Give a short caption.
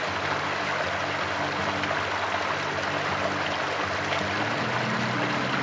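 Shallow mountain stream running over rocks in a steady, even rush, with faint low tones underneath.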